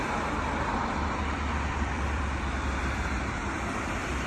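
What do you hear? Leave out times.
Steady outdoor background noise: a low, wavering rumble under a broad hiss, with no distinct events.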